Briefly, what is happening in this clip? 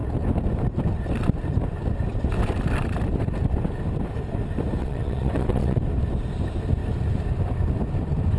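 Wind rumbling on a bike-mounted camera's microphone, mixed with tyre and road noise from a moving bicycle, growing louder as the bike picks up speed. A few short clicks and rattles come through along the way.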